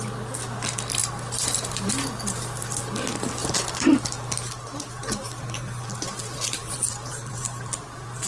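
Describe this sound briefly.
Irregular light clicks and crinkles of foil-and-plastic blister packs and loose tablets being handled, over a steady low hum.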